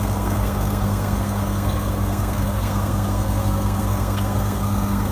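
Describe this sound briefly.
Steady running, trickling water in an indoor fish tank, with a low steady hum underneath.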